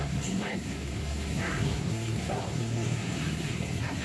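A steady low motor rumble, like an engine running nearby, under short bursts of talk and laughter.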